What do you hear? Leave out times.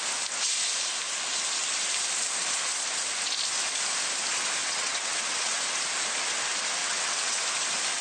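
Steady rain falling, an even hiss of drops.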